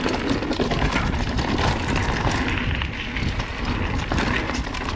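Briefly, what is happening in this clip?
Mountain bike running down a rough, stony trail descent: continual clatter and rattling of tyres and bike over the ground.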